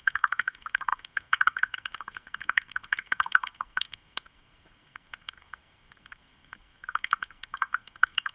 In an underground iron mine, a small stream makes strange noises inside the gravels.
Privas, France, April 2016